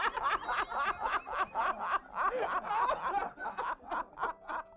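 Two men laughing hard in rapid "ha-ha-ha" bursts. Past the middle the laughter thins into separate pulses, about four or five a second.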